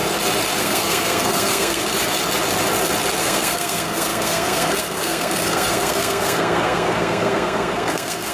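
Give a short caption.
Electric arc welding on steel roll-bar tubing: a continuous crackling hiss in long runs.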